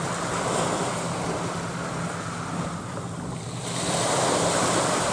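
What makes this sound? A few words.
waves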